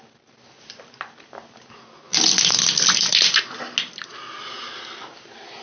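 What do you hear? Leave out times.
Mouth rinse after tooth brushing: rinse water swished in the mouth.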